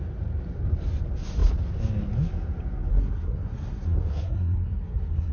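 Low, steady road rumble inside a car's cabin as it drives, with a few light knocks, the loudest about a second in.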